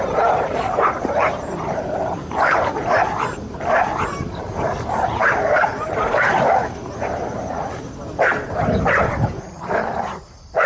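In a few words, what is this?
dog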